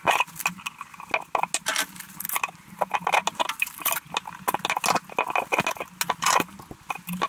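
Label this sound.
plastic wrap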